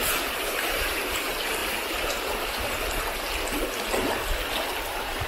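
River water flowing in a steady rush, with a short knock about four and a half seconds in.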